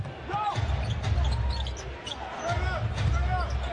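Basketball being dribbled on a hardwood court, with sneakers squeaking in short rising-and-falling chirps over the murmur of an arena crowd.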